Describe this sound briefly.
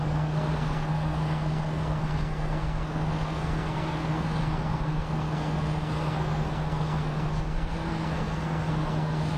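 Caterpillar D8K crawler dozers' diesel engines running steadily, a constant deep drone with the noise of the machines working over it.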